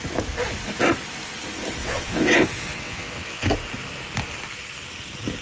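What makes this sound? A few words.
knife; frying pan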